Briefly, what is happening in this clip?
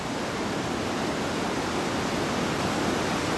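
Typhoon floodwater rushing down a swollen river in a dense, steady roar of water.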